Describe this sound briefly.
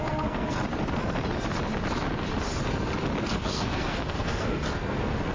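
Wind rushing over the microphone of a moving Can-Am Spyder three-wheeled motorcycle, with the motorcycle's engine and road noise running steadily underneath.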